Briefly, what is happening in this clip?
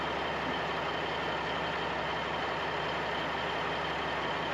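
Semi-truck's diesel engine idling steadily.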